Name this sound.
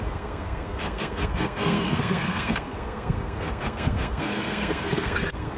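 drill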